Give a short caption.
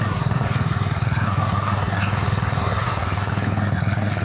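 A 1968 Gravely Commercial 12 walk-behind tractor's single-cylinder Kohler engine runs steadily while pushing a snow plow blade. The engine shows no sign of labouring under the load.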